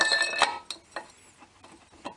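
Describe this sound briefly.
Metal clinking and rattling as a slotted steel holding tool is worked down over the prop shaft and lined up inside an OMC Cobra sterndrive gearcase. Scattered sharp clinks.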